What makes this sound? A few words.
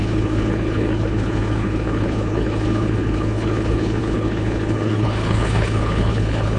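boat engine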